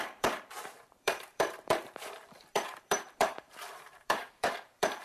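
Hammer striking a steel chain laid on a wooden tabletop, denting and distressing the wood: about a dozen sharp blows, roughly two a second, each with a short metallic clink from the chain links, with a brief pause near the middle.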